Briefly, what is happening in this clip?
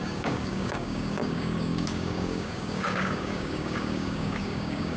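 An engine running steadily at idle, a low even hum.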